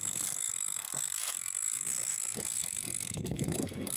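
Big-game fishing reel's drag buzzing steadily as a hooked fish pulls line off it, a high-pitched whine over a low rumble.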